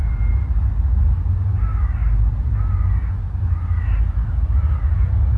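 A crow cawing about five times in a row, starting about two seconds in, over a steady low rumble.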